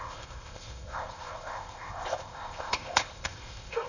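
A pack of dogs, mostly springer spaniels, gives excited whines and short yips. There are falling yelps about two seconds in and again near the end, and a few sharp clicks just after the middle.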